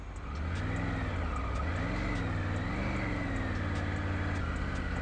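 Triumph Tiger 900 motorcycle's three-cylinder engine running at low road speed, its note rising and falling gently with the throttle. It swells about half a second in and then holds steady.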